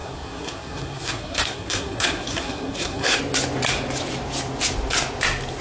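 A deck of tarot cards being shuffled by hand: a run of quick card flicks, about four a second, that stops shortly before the end.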